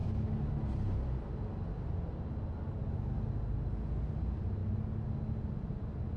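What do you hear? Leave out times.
Steady low rumble of vehicles in an underground car park.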